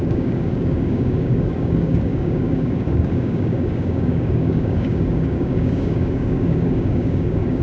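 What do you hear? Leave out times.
Steady low rumble of a car's engine and tyres on the road, heard from inside the cabin while driving slowly in traffic.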